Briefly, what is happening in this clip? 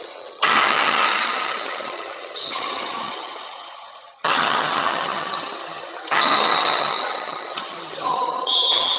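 Badminton rally.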